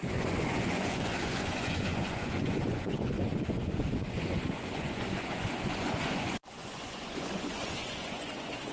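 Wind buffeting the microphone over sea waves washing against a rocky shore. About two-thirds of the way through it cuts sharply to a quieter, steady wash of surf.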